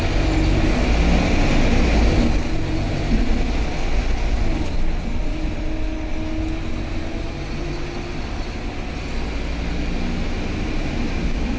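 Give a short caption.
Scania K320UB city bus's diesel engine and drivetrain heard from inside the passenger cabin while driving: a steady low rumble, with the engine note rising and falling several times as the bus pulls away, changes gear and slows.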